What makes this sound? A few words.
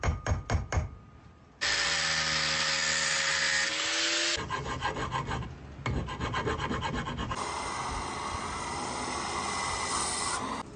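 hammer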